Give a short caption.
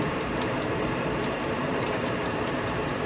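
Warner & Swasey 5A saddle turret lathe running under power, its spindle turning the large three-jaw chuck.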